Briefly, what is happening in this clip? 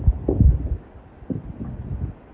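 Distant fireworks going off all over a city: a scattered run of low booms and pops at irregular intervals, some overlapping.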